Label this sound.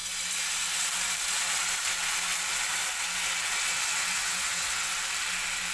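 frying batter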